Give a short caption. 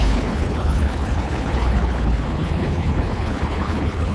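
Steady rumble of road traffic.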